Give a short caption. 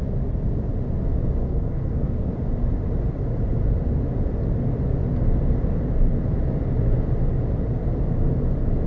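Renault Zoe electric car driving along a road: a steady, low rumble of tyre, road and wind noise with small swells, and no engine sound.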